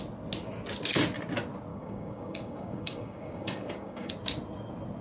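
Scattered light clicks of clear faceted plastic beads knocking together and against a metal bowl as fingers pick them out and handle the beaded band, with one louder knock about a second in.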